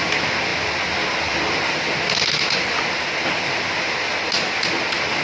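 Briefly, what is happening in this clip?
Rotary range selector of an analog multimeter being turned, clicking through its detents.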